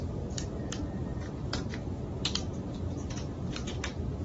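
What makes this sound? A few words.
paint drips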